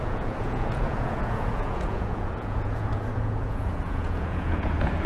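Outdoor city street ambience: steady traffic noise with a vehicle engine's low hum, strongest near the end.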